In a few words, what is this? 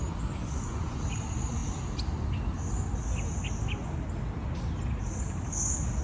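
insect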